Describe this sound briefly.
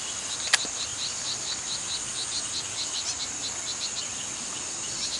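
Evening insect chorus: a steady high buzzing.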